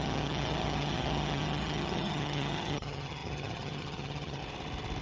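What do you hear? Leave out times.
Small outboard motor driving a dinghy under way.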